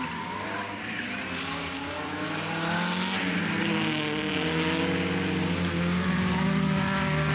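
Several race car engines running and revving at once, their pitch rising and falling, growing louder about two and a half seconds in.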